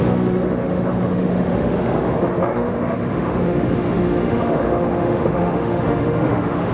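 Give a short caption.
Submarine's diesel generator running steadily to charge its batteries: a low, continuous engine hum with several shifting tones over a rushing noise.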